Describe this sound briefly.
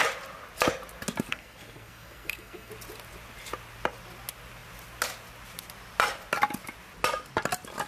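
Firewood being chopped and split pieces handled: sharp wooden knocks and clatter in irregular clusters.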